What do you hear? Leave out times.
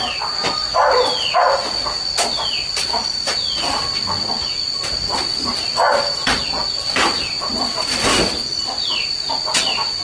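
Outdoor farmyard ambience: a steady high-pitched insect drone with many short, falling bird chirps repeating throughout.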